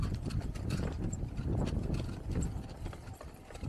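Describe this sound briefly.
Bike jolting over a rough dirt track: irregular knocks and rattles over a low wind rumble on the microphone.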